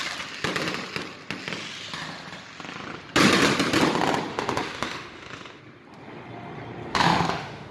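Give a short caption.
Fireworks display.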